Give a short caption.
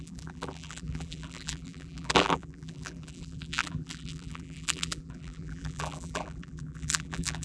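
Foil MRE food pouches being torn open and crinkled by hand: a long run of small irregular crackles and rustles.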